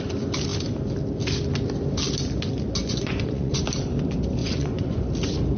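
Handcuff and leg-iron chains clinking and jingling with the steps of a shackled walker: irregular light metallic clinks, several a second, over a low steady hum.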